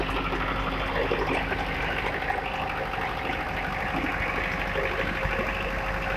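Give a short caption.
Diesel engine of a mobile wood chipper running steadily, with a faint steady whine over it.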